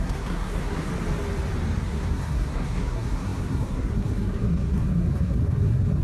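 Steady city street noise on a rainy day: a low rumble of traffic under an even hiss.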